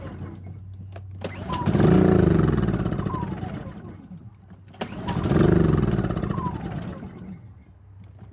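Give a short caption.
Small portable inverter generator being pull-started on biogas.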